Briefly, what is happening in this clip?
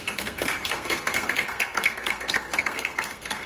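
A small audience clapping.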